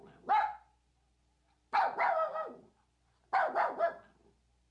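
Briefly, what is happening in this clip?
A dog barking over and over, short barks coming in quick runs of two to five with brief pauses between the runs.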